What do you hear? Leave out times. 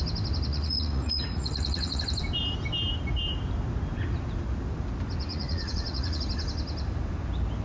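Songbirds singing in a garden.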